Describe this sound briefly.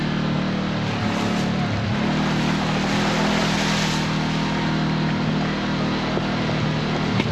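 Kawasaki Teryx KRX4 1000 side-by-side's parallel-twin engine running steadily on a trail, holding an even pitch.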